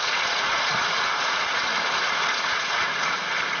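Audience applauding: many hands clapping in a dense, steady patter that stops as speech resumes near the end.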